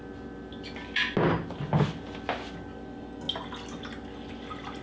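Milk poured from a jug into a metal measuring cup and then into a saucepan, with a few sharp knocks and clinks from the jug and cup between about one and two and a half seconds in.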